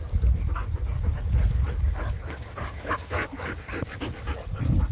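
Dogs panting in quick, irregular breaths as they play, over a steady low rumble.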